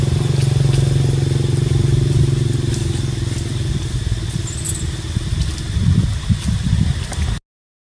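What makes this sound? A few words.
vehicle engine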